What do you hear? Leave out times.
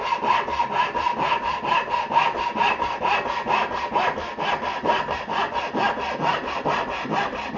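Disston backsaw, freshly hand-filed, sawing steadily into a wooden board.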